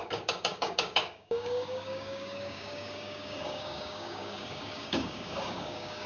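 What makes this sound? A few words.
wire brush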